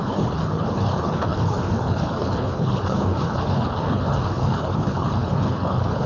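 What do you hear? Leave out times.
Passing tugboat's diesel engine running, a steady low rumble.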